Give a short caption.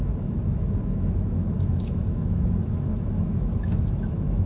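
A car's engine and tyre rumble heard from inside the cabin while driving in slow city traffic: a steady low drone with no sharp events.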